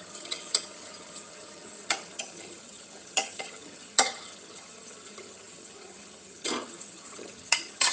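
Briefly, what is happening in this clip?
Multigrain dosa batter sizzling on a hot nonstick pan as it is spread into a round.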